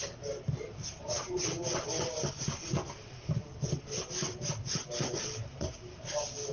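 Hands rolling a log of brioche dough on a wooden worktop: soft, repeated rubbing strokes with light pats and thuds against the wood.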